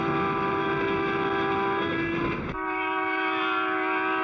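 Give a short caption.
A passenger train rumbling past on the rails under a long, steady horn.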